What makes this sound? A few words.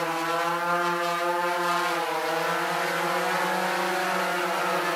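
drone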